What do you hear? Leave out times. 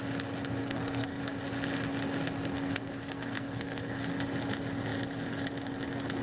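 Stick-welding (SMAW) arc burning a 7018 electrode on a cover pass of an open-root steel pipe joint.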